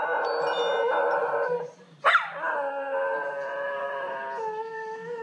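An 11-month-old miniature schnauzer howling along to a phone ringtone. Two long howls, each starting high and sliding down in pitch; the second begins after a short break about halfway through and holds steady, sinking slightly, to the end.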